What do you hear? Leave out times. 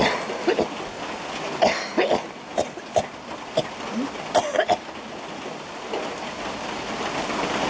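Rain falling on a tin roof.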